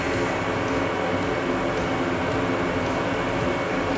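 Exhaust fan running steadily with a hum, drawing smoke out of a laser engraver enclosure.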